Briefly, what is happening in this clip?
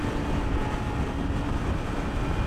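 2020 Yamaha YZF-R6's inline-four engine holding a steady high note while riding at speed, its pitch sinking slightly over time, under heavy wind rush on the microphone.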